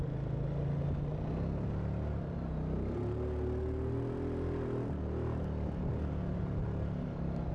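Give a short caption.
Honda Rancher ATV's single-cylinder four-stroke engine running under changing throttle, its pitch rising and falling several times as it speeds up and slows on the trail.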